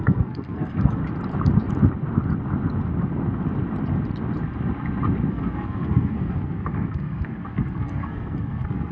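Wind rumbling on the microphone of a camera riding low on a boat on the river, with water noise and scattered faint ticks and splashes.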